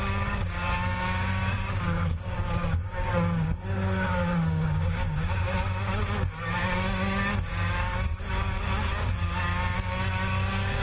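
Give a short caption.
Racing kart's Gilera engine heard on board at full race pace, its pitch repeatedly climbing on the straights and dropping sharply as the driver lifts for corners.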